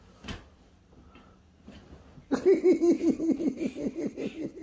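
A person laughing in a quick run of short, repeated 'ha' sounds, starting about two and a half seconds in. A single soft knock about half a second in.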